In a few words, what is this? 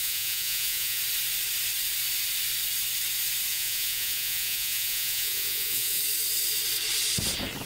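hiss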